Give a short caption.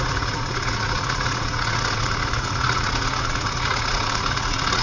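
Rotator of a 3D-printed mini Thunderbolt siren running steadily, freshly oiled with 3-in-1 oil: a small 12-volt DC motor run on 3 volts turns the siren head through its gearing, giving an even low hum with a grainy whir.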